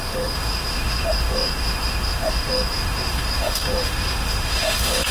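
Outdoor ambience: an insect chirping in a steady fast pulse at a high pitch, and a bird repeating a short two-note falling call about every second and a quarter. A faint click, then a sharper click about five seconds in, as the small carved wooden containers are handled.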